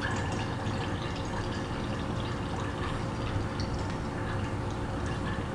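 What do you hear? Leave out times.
Fruit cocktail syrup trickling from a tilted can in a thin stream into a glass jar, with faint drips.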